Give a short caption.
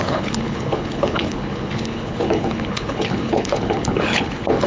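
Wet rice-flour dough being mixed by hand in a stainless steel bowl: soft, irregular squelches with light clicks and taps.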